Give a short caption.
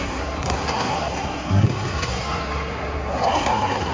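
Badminton court sounds echoing in a large hall.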